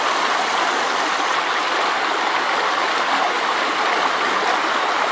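Partly frozen brook running steadily over rocks between shelves of ice.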